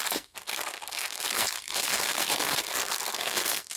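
Clear plastic packet crinkling irregularly as a folded dupatta is unwrapped and pulled out of it, with a brief pause about half a second in.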